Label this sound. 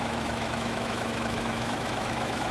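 bus engine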